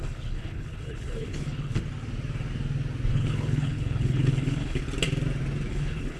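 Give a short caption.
City street ambience.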